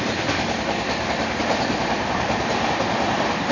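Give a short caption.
Jan Shatabdi Express passenger coach running at speed, heard from its open doorway: a steady rumble of wheels on the rails with a few sharp clacks over rail joints.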